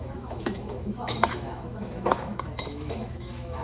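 A metal spoon clinking and scraping against a stainless steel bowl while eating, with about five sharp clinks in the first three seconds.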